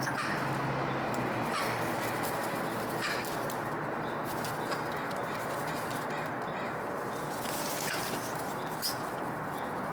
Soundscapes > Urban
Every morning I feed a group of crows in my neighborhood. Usually they are more vocal but they don't care for the microphone even though it is hidden inside. This is the crows swooping in and landing on the fire escape where the food is, you can also hear the little tinking when they pick something out of the bowl.
ambience, birds, caw, city, crows, field-recording, life, traffic, urban, wings